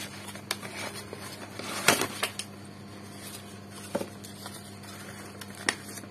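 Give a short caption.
Hands handling a cardboard box and bubble-wrap packaging: scattered rustling, crinkling and small knocks.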